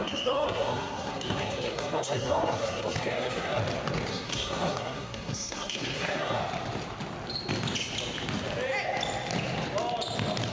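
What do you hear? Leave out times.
Basketball game in play on a sports-hall court: young players and spectators shouting and calling out over a basketball bouncing on the floor.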